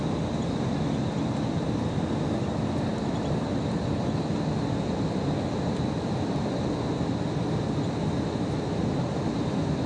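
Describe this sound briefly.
Steady cabin noise of a Boeing 747-8 on final approach: a constant rumble of airflow and its GEnx engines, with a thin, steady high whine above it.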